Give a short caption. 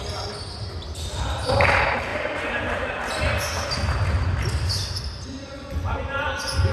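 Basketball bouncing on a hardwood gym floor during a game: a run of dribbles and other knocks, echoing in a large hall, with players' voices calling out between them.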